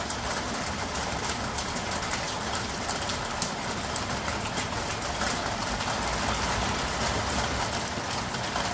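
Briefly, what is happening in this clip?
Steady rain falling, with a dense patter of individual drops.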